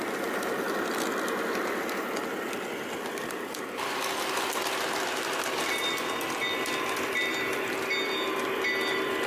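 O scale model work train rolling along three-rail track, its wheels and motor making a steady rumble, with a steady hum joining in about halfway through.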